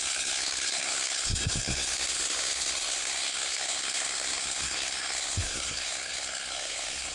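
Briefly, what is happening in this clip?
New Holland 3630 tractor working under load while pulling a 22-disc harrow through the soil, the engine running beneath the steady rattle and scrape of the harrow's discs.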